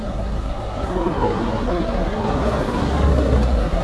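Street traffic noise: a motor vehicle passing, its low rumble building to a peak about three seconds in.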